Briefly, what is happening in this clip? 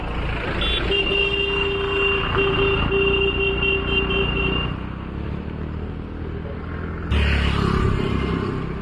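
Road traffic: vehicle engines running.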